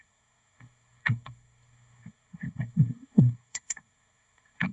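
A few sharp clicks scattered among faint muffled low knocks and murmurs, like desk and computer noise picked up by a video-call microphone, with a brief low hum in the first half.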